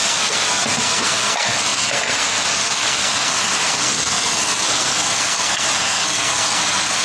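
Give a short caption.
Lamb and potato roast sizzling and bubbling steadily in a frying pan over a high gas flame after hot water has been added, with a wooden spatula knocking and scraping against the pan now and then as it is stirred.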